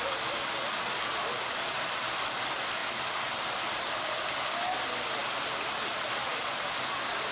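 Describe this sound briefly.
Steady rushing splash of water pouring into a pool from a shower cascade.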